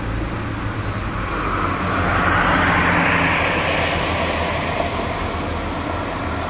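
Distant engine noise swelling up and fading away over a few seconds, over a steady outdoor background hiss.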